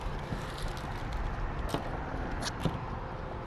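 Steady outdoor background rumble with a faint steady hum, broken by a few short sharp clicks and crinkles as sandwiches and their paper wrappers are handled.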